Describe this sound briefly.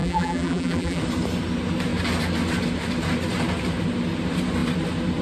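Two dogs eating dry kibble from plates, with faint scattered crunches and clicks over a steady low hum.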